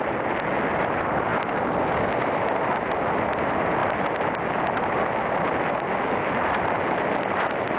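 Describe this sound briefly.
Steady wind noise rushing over the microphone of a camera riding on a moving bicycle, with faint scattered ticks.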